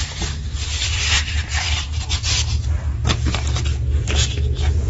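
Paper rustling and crinkling as the pages and a folded paper card of a handmade junk journal are handled, over a low steady hum.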